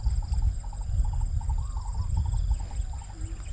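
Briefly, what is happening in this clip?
Outdoor ambience: wind buffeting the microphone, a steady high-pitched insect drone, and short bird chirps repeated in quick little groups.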